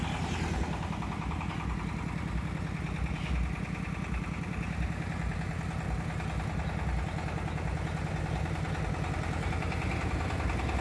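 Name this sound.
engine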